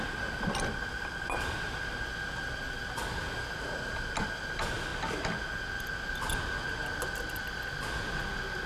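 Small threaded metal pipe fittings clinking against a steel bench vise as the fitting assembly is set and clamped in it: a handful of sharp metallic clinks, the loudest about a second in and another about four seconds in.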